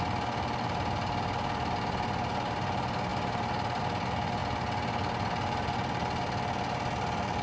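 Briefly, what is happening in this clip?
Film projector running steadily, a continuous mechanical whir with a steady hum.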